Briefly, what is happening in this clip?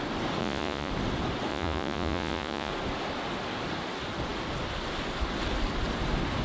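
Sea water rushing along the hull of a sailboat under way, with wind buffeting the microphone: a steady noise without breaks.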